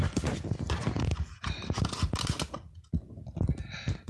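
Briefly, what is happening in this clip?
Handling noise from a hand working the camera close to its microphone.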